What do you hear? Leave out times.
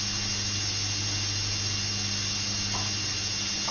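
Washing machine running.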